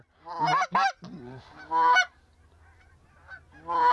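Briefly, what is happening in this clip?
Hunter blowing a mallard duck call: a string of evenly spaced loud quacks.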